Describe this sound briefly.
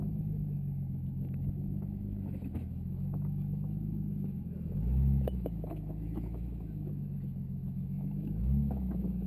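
Jeep Cherokee engine running low and slow while rock crawling, blipped in about five short revs.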